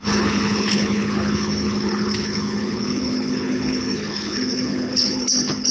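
Outdoor roadside ambience: steady, pulsing insect chirring over a low continuous hum, with three sharp clicks near the end.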